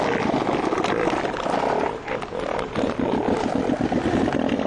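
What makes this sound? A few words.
elephant seal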